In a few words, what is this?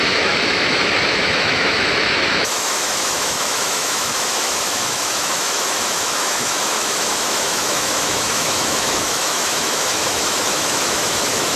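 siren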